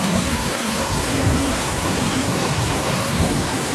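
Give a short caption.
Ousel Falls, a waterfall in spate, heard close up from its base: white water pouring over the rock ledge and crashing into the pool as a steady, unbroken rush.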